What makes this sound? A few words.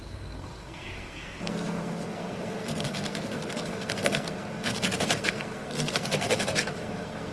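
knife chopping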